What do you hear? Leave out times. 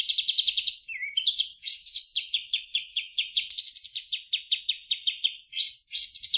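Recorded bird-lure call of the kapas tembak, an Indonesian songbird, in its agitated form.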